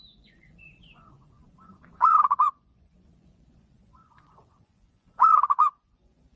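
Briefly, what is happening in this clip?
Zebra dove (perkutut) calling. It opens with a rapid run of about ten short cooing notes.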